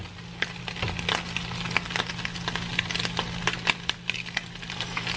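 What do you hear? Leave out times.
Diced Spam and eggs frying in oil in a nonstick skillet, a steady sizzle, with a wooden spoon stirring and knocking against the pan in frequent short clicks.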